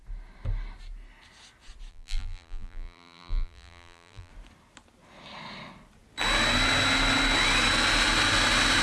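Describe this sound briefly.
DeWalt 18V XR cordless drill boring a pilot hole through a chrome light bar with a small bit.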